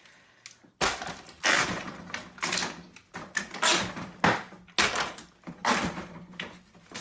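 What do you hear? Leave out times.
Old wooden plank wall boards being ripped off the studs by hand: repeated, irregular cracks and clattering knocks as the planks break loose and drop onto a pile of boards.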